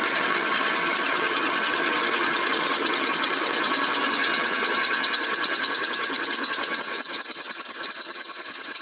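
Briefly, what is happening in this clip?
CNC milling machine drilling a stud hole in an air-cooled VW engine case to fit a case saver insert. The spindle and drill make a steady cutting noise with a fast, even pulsing.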